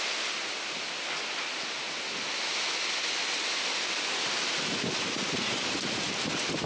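Gusty storm wind rushing steadily through tree foliage, from the outer bands of a hurricane. From about four and a half seconds in, gusts buffet the microphone in low rumbling thumps, the strongest just before the end.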